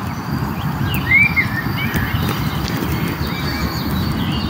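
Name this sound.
bird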